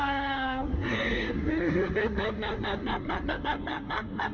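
A woman laughing eerily, a long run of quick high-pitched 'ha's, over a low steady drone.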